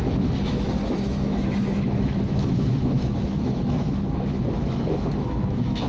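Passenger train running, heard from inside the coach: a steady rumble of the running gear on the track with a steady low hum underneath.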